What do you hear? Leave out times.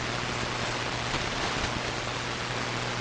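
Shortwave receiver static: the steady hiss of an open 75-meter AM frequency with no station transmitting, under a steady low hum.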